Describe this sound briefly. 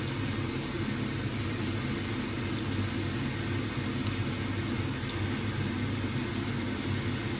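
Diced red onion frying in hot oil in a pan: a steady sizzle with faint crackling, over a constant low rumble.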